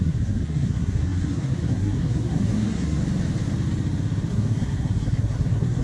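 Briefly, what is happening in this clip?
ATV engine running steadily.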